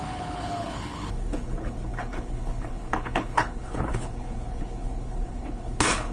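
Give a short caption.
Recorded coyote howls from a coyote locator cassette played on a 1970s Johnny Stewart game caller through a loudspeaker.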